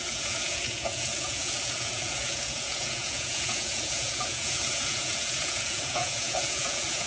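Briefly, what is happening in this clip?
Baby golden chanterelle mushrooms hitting hot oil in a wok.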